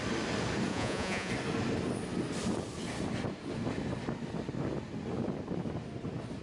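R46 subway train pulling into the station and running close past as it slows: a loud rumble with wheels clacking over the rail joints, and a brief hiss about two and a half seconds in.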